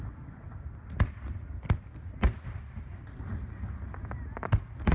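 Aerial fireworks exploding: three sharp bangs about a second apart, then a run of quicker, lighter pops, and the loudest bang near the end, over a steady low rumble.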